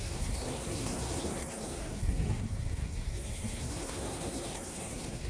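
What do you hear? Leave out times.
Sea surf breaking and washing up a pebble beach, with wind buffeting the microphone.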